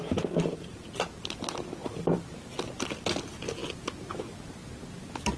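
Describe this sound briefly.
Clear plastic bag holding small erasers being handled: the plastic crinkles and the erasers inside knock and click in irregular short bursts.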